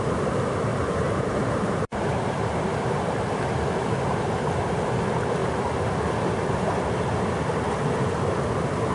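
Roar of the Narmada River's whitewater rapids churning over rocks, close up and steady, with the sound cutting out for an instant about two seconds in.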